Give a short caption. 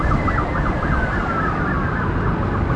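Emergency vehicle siren, a fire engine's, sounding a slow wail from the street below.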